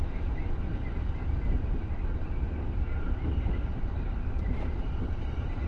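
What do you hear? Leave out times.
E231-series electric commuter train running at speed, heard from inside the driver's cab: a steady low rumble of wheels on the rails with a constant high whine above it.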